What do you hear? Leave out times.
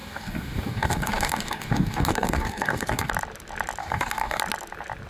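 Wheels of the self-balancing Loomo robot and Segway rolling over a gravel driveway.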